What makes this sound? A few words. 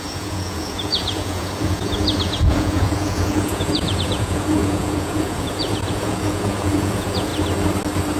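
outdoor ambience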